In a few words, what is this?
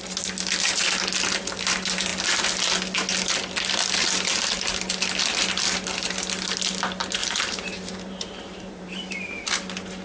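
plastic packaging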